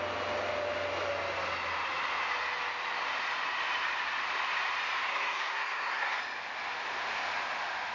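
SNCF CC 72100-class diesel locomotive hauling a rake of Intercités coaches past: the locomotive's engine goes by, then the coaches roll past on the rails. The sound is loud and steady, easing slightly about six seconds in as the end of the train passes.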